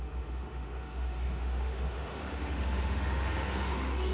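Side-loader garbage truck's diesel engine running close by, with noise from its hydraulic side arm growing louder in the last second or two as the truck lifts and empties a recycling wheelie bin.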